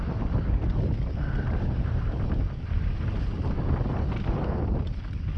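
Wind rushing over the microphone of a mountain biker's head-mounted camera as the bike rolls fast down a dirt and grass trail. The rush eases near the end as the bike slows.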